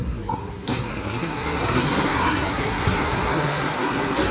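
Fire apparatus diesel engines running in the station bay, a steady rumble that swells about two seconds in, with a couple of sharp clicks, one about a second in and one near the end.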